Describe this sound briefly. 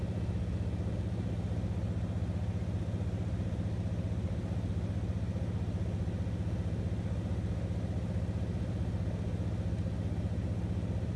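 Single-engine ski plane's piston engine and propeller droning steadily, heard inside the cockpit while descending toward a glacier landing.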